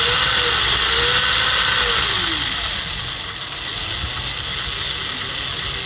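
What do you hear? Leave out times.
Small DC motor driving a homemade RC truck's spur-gear drivetrain, turning its driveshafts and axles with a steady gear whir.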